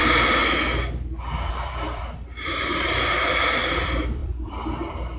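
A woman breathing audibly in slow, even breaths, louder and softer breaths alternating, about two full breaths in and out.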